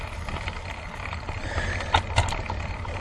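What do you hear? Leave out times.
Handlebar-mounted action camera on a mountain bike climbing a dirt track: a steady low rumble of wind and tyres on the dirt, with scattered clicks and rattles from the bike over bumps.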